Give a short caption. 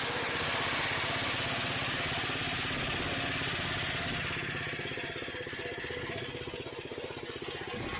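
Engine of a small open vehicle running as it is ridden along, with steady firing pulses.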